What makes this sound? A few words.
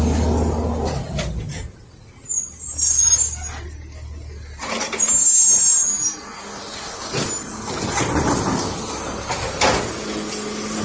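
garbage truck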